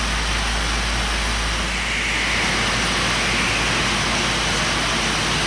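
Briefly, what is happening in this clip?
Oxy-fuel cutting torch burning through a thick steel slab.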